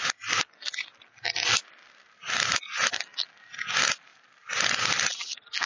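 Small beads clattering and rattling against plastic stacking cups and a tray in irregular bursts, several of them swelling up and cutting off sharply, as impacts do when played in reverse.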